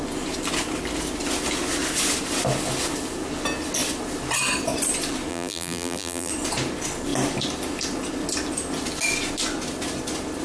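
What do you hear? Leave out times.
Metal forks clinking and scraping against plates and a bowl while eating salad, in scattered separate clicks, over a steady low hum.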